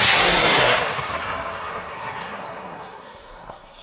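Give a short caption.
Two rifle shots from a scoped deer rifle.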